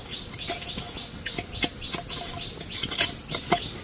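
A stick pounding inside a green bamboo tube: scattered light knocks, each with a short hollow ring, grouped a little more closely around the middle. A high chirp repeats steadily in the background.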